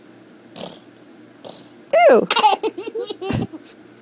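Toddler laughing. About halfway in comes a high laugh that falls in pitch, then a run of short chuckles.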